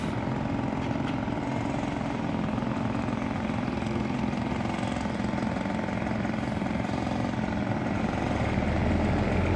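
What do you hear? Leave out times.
Diesel city transit bus running.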